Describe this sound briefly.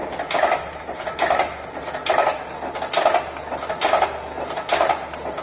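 Manesty 3 single-punch tablet press running.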